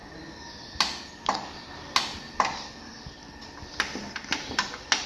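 Plastic push-buttons on the front panel of a Sharp CMS-R260CD stereo clicking as they are pressed, about nine clicks at irregular intervals. The set gives no sound in response; the fault turns out to be poor contact in its buttons.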